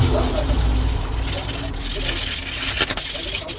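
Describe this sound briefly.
Sanding sponge rubbed back and forth over a painted tube, a dry scratching sound.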